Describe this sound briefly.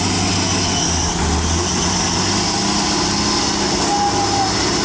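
Diesel engine of a Lonking CDM833N wheel loader running as it scoops and loads sand, its engine note shifting several times.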